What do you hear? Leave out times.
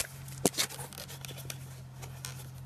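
Plastic zip ties being worked through punched holes in a stiff leather saddlebag: scraping and crackling handling sounds with scattered small clicks, over a steady low hum.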